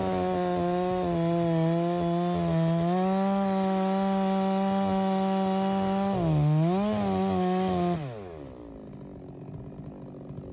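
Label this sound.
chainsaw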